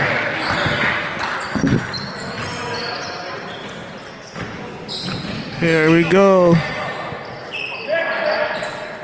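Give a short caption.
Live basketball game sounds in an echoing gym: the ball bouncing on the hardwood floor, footwork and players' voices.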